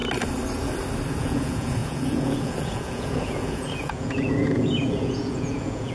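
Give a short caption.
Outdoor garden background noise.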